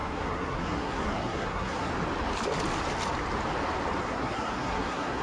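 Steady wind and water noise out on the water, with a few short clicks or knocks about two and a half to three seconds in.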